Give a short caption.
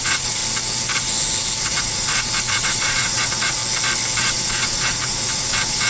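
Ultrasonic cleaner running: a steady high-pitched whine over a fine crackling hiss, with a low hum beneath.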